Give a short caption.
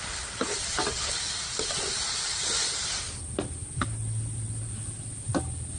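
Baby corn, mushrooms and chillies sizzling in a steel wok while being stir-fried.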